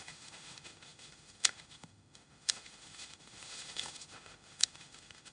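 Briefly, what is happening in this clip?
Hand pruning shears snipping through green willow stems.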